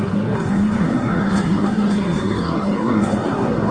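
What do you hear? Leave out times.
1994 Ford F-150's 4.9-litre (300 cubic inch) straight-six engine idling with a steady, even hum; it sounds really good.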